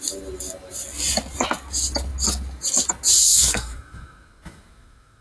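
Computer keyboard keys clicking irregularly as text is typed, with a short louder rustle about three seconds in. The clicks stop about four seconds in.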